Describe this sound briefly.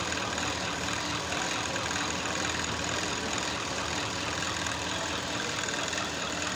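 Industrial overlock (picot) sewing machine running steadily at speed, its motor and needle mechanism giving a continuous whir as it stitches a picot edge along the fabric hem.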